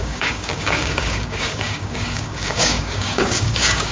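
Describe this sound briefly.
Plastic sewer pipe elbow being pushed and twisted into a silicone-greased rubber adapter seal in a cast-iron soil pipe: scattered rubbing and knocks.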